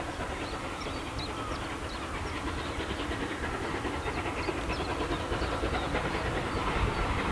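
Distant steam train approaching, faint and growing slowly louder as it comes nearer.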